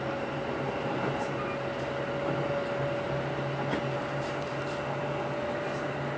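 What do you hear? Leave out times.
Kintetsu 8810 series electric train running between stations, heard from on board: a steady hum and whine over rail noise.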